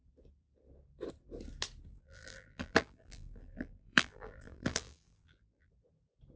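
Plastic shrink wrap on a phone box crackling and crinkling as fingers pick at it and try to tear it open: a run of sharp, irregular crackles that stops about a second before the end.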